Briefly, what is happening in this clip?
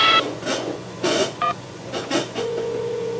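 Phone keypad beeps as a number is dialed, a few short clicks.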